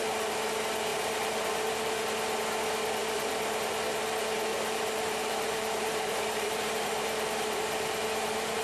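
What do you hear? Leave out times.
Cummins ISC diesel engine of a 2002 Blue Bird CS transit bus running steadily with a constant whine.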